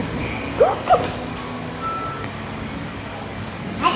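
Two short, high yelps from a voice, about a third of a second apart and about a second in, over a faint steady low hum.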